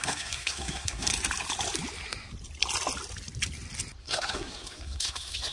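Water splashing and sloshing as a hooked rohu thrashes at the surface while being played on a fishing pole, over a low rumble. The sound drops out briefly a few times.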